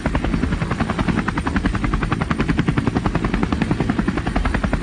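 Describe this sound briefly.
Light helicopter in flight, heard from inside the cabin: steady engine and rotor noise with a fast, even chop of the rotor blades.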